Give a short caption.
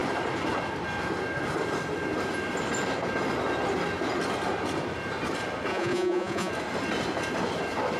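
Freight train of covered hopper cars rolling past at close range: steady wheel-on-rail rumble with clickety-clack over the rail joints. A steady high-pitched tone runs under it throughout.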